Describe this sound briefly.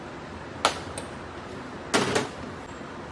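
Small glass bowls clinking as oil is combined and the bowls are handled on a stainless-steel worktop.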